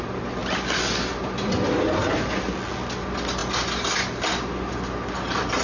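Kitchen handling sounds: a scrape about half a second in, then scattered light knocks and clinks of dishes or utensils, over a steady low hum.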